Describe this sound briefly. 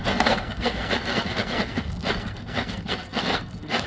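Close handling noise.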